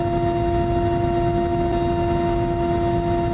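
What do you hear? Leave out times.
Aircraft engine drone heard inside the cabin: a steady low rumble with a constant hum of several pitched tones.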